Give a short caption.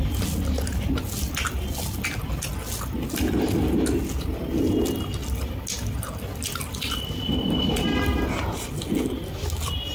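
Close-up eating sounds of rice eaten by hand: chewing with small crunches, and soft clicks and squishes of fingers mixing rice and mashed bhorta on a metal thali.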